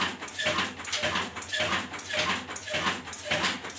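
Old Insaf Daska horizontal single-cylinder diesel engine with a big flywheel, running slowly and steadily with an even beat of about two strokes a second.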